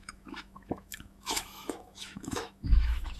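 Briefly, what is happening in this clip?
Close-miked eating of fresh fruit: crisp bites and wet chewing at an irregular pace.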